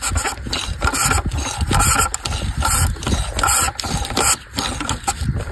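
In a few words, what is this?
ratchet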